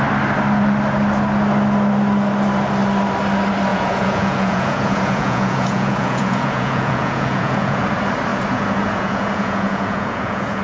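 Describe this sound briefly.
Night-time city road traffic: cars driving past with a continuous rush of tyre and engine noise that starts abruptly.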